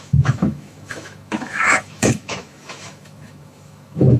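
Light, scattered knocks and clicks of a spoon and a plastic butter tub being handled on a kitchen countertop, with a duller knock near the end.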